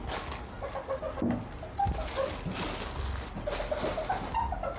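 Handling noise of small plastic cube computer speakers being unpacked: light rustling of the plastic bag and packing, scattered clicks, and one sharp knock about one and a half seconds in as a speaker is set down or bumped.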